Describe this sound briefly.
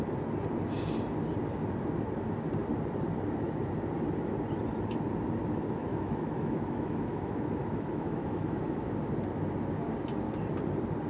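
Steady in-flight cabin noise of a Boeing 737 MAX 8 airliner, heard from a window seat beside the wing and its CFM LEAP-1B engine: an even, mostly low-pitched rush of engine and airflow at a constant level.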